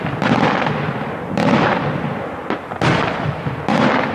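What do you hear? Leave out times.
Daytime fireworks display.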